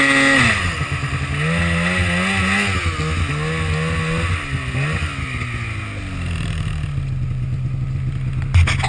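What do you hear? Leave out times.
Polaris PRO RMK snowmobile's two-stroke engine at high revs under load, climbing through deep powder.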